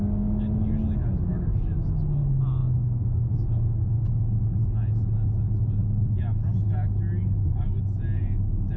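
2019 Toyota Corolla hatchback's four-cylinder engine drones through its cat-back exhaust, heard from inside the cabin. Its pitch drops about one to two seconds in, then holds low and steady.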